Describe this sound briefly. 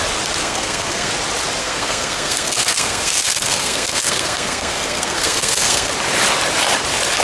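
Hands scraping and sifting through loose, dry soil and roots to unearth small ñampi tubers, with scattered soft crackles and rustles.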